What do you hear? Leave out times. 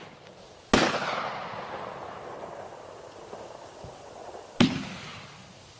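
A 500-gram multi-shot firework cake firing shot after shot.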